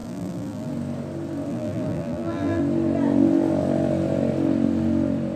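A small engine running steadily, growing louder about two and a half seconds in and easing off again.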